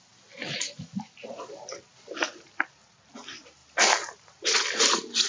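Long-tailed macaque grooming a young macaque at close range: irregular short scratchy noises and clicks, loudest from about three and a half seconds in.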